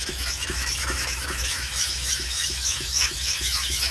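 A Nagura stone rubbed in quick back-and-forth strokes over a wet, hard Japanese-style water stone, a steady gritty scraping. The rubbing grinds away the checker pattern on the new stone's face, working up slurry and flattening it.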